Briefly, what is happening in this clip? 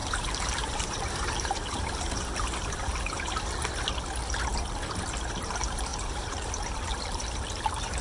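Water trickling steadily, with faint scattered clicks.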